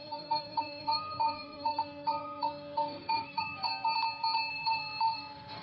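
A livestock bell clanking in a quick, even rhythm of about four strikes a second, stopping near the end.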